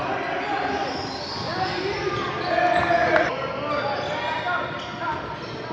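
Basketball game sounds in a gym: a basketball bouncing on the court amid players' voices calling out, echoing in the large hall, with a few sharp knocks near the middle.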